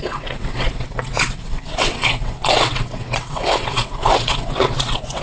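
A person chewing a mouthful of crunchy shredded cabbage salad close to the microphone, with irregular crunches and wet mouth sounds.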